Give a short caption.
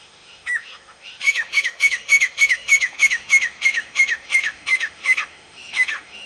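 Grey francolin calling.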